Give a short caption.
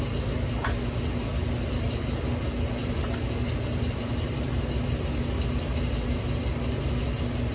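Steady hum and hiss of garage background noise, with a few light clicks of metal hand tools as an oil filter is worked loose under a car.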